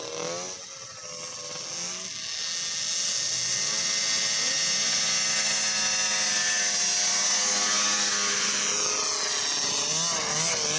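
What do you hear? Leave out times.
Vintage two-stroke snowmobile engines running at full throttle in a drag race.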